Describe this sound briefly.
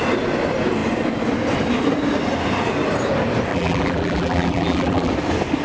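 Long intermodal freight train passing: a steady rumble and clatter of wheels over the rails from the container and spine cars.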